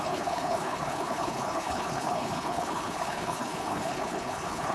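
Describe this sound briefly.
Small handheld blowtorch running steadily: a continuous, even rushing hiss.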